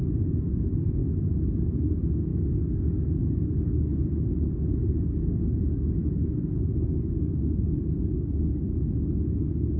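Boeing 737-700's CFM56-7B jet engines and rushing airflow heard inside the cabin as the airliner climbs after takeoff: a loud, deep, steady noise with no changes.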